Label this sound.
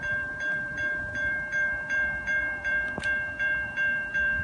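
crossing bell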